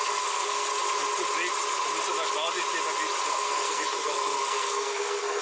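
Mercedes M113 5.0-litre V8 idling smoothly and steadily, with a constant whine running through it.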